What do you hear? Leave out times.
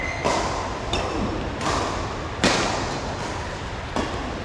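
Badminton rally.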